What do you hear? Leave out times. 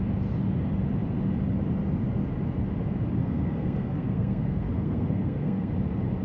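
Airbus A319 cabin noise on final approach: engines and rushing air heard from a window seat beside the engine, a steady rumble with a constant low hum and a thin high whine.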